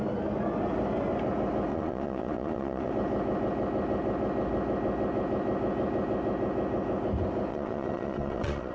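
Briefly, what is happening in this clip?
Narwal T10 base station washing the docked robot's mopping pads: a steady mechanical hum with a fast, even pulse as the pads spin and scrape against the ribbed plastic washboard while water is pumped onto them.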